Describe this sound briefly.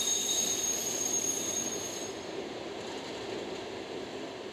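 Two JR Freight electric locomotives, EF510-21 coupled to the EF67-105 shunting engine, rolling slowly over the yard tracks.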